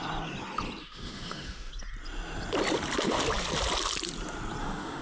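Water splashing and sloshing as a hooked carp thrashes at the surface right beside an inflatable boat, loudest for a second or so about three seconds in.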